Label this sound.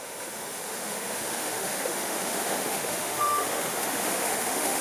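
stream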